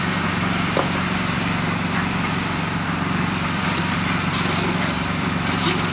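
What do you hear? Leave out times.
An engine running steadily at an even speed.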